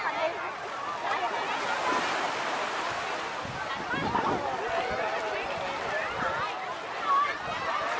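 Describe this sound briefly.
Many voices of a crowded beach, children and adults shouting and chattering over one another, with small waves washing in and water splashing.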